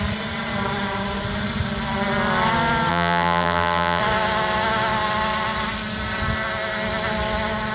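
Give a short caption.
Hubsan H501SS quadcopter's propellers buzzing steadily as it flies overhead.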